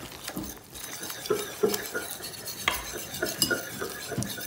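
Wire whisk stirring flour and water into a thick paper mache paste in a bowl, the wires making quiet, irregular clicks and scrapes against the bowl.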